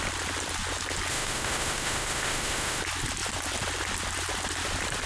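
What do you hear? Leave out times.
Steady rain falling, with many small drop ticks scattered through it.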